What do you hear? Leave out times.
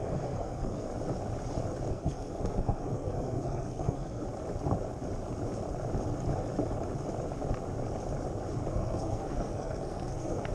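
Mountain bike riding up a rough dirt trail, heard through its handlebar-mounted camera: a steady low rumble of tyre and frame vibration with wind on the microphone and scattered light rattles.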